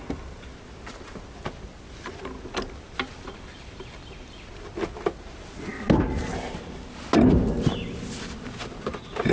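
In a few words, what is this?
lug wrench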